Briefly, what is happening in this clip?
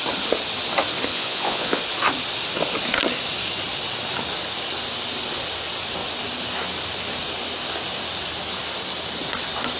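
Steady high-pitched insect chorus, broken by a few sharp clicks.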